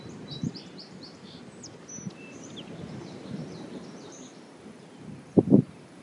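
Small birds chirping, a quick run of short high chirps in the first three seconds, over low rumbling outdoor noise. Near the end come two quick low thumps, the loudest sound.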